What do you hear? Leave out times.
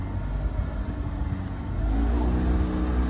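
Wind and water wash.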